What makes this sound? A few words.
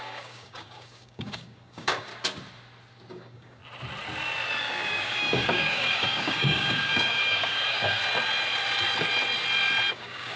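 caulking gun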